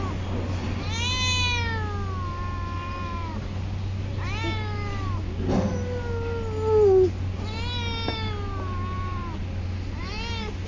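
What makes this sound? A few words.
cat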